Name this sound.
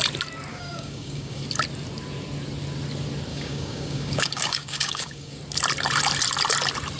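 water splashing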